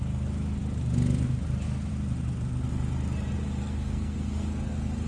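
A steady low engine drone, briefly louder about a second in.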